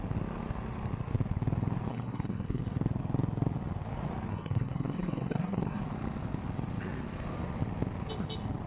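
Motorcycle and scooter engines running at low speed in stop-and-go traffic: a steady low rumble with a fast, even pulsing and no revving.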